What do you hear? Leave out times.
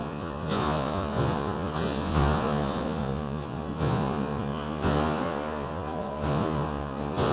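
A squash ball being struck back and forth, with sharp smacks from racket strikes and from the ball hitting the walls and floor.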